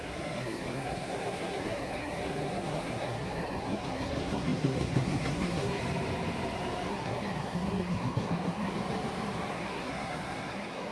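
MTR Tung Chung line A-train (Adtranz-CAF electric multiple unit) running past: wheel rumble under a steady motor whine. It grows loudest about four and a half seconds in and again a little later as the cars go by, then eases off near the end.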